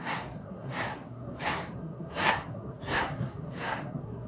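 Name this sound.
hand rubbing fur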